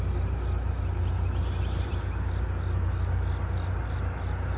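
Outdoor roadside ambience: a steady low rumble with an insect chirping in even pulses, about four a second.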